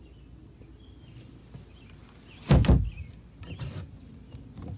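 The livewell lid of an aluminum fishing boat swung shut, landing with a loud double thud about three seconds in, followed by a few lighter knocks.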